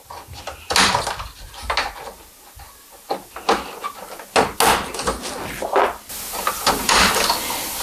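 LED grille lights being pushed into a Toyota Tacoma TRD Pro plastic grille, snapping into place: several separate sharp plastic clicks and knocks.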